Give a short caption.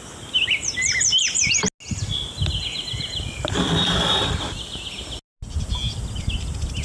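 Songbirds singing and chirping over a small creek's running water.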